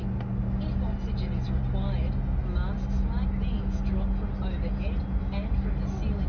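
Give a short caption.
Steady low hum inside a Fokker 100 airliner cabin on the ground, with indistinct voices talking over it.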